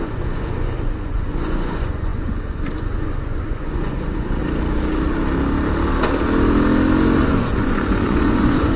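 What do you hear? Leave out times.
Motorcycle engine running under way with heavy wind noise.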